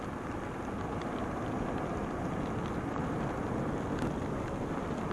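Motorcycle riding along a rain-soaked road in heavy rain: a steady rush of engine, tyre spray and rain.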